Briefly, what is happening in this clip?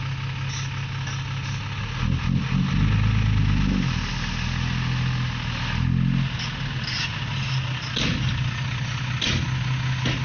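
Hino dump truck's diesel engine idling and revving up several times as the tipper body is lowered.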